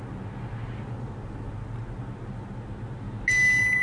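Steady low road hum inside a moving car's cabin, then near the end a single high-pitched beep of under a second from a Mobileye collision-avoidance unit: its headway warning that the following distance to the car ahead has become unsafe.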